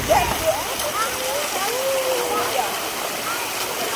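Swimming-pool water splashing and lapping as people move through it, a steady wash of noise with scattered voices calling and chattering over it.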